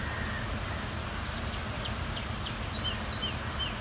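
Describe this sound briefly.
Birds calling.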